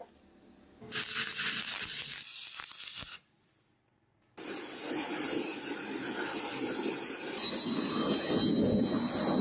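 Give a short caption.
Forging sounds in several short cuts.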